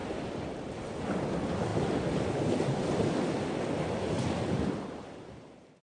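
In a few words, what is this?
wind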